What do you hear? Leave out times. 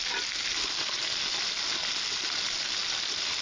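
Fish heads frying in hot oil in a wide metal wok: a steady, even sizzle.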